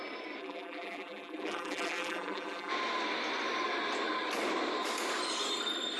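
Berlin U-Bahn HK-series train standing at a station with its sliding doors working. Two sharp clunks come about one and a half seconds in, followed by a faint steady tone and a couple more knocks over the carriage's steady background rumble.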